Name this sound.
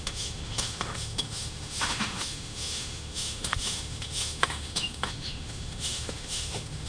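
wok stirring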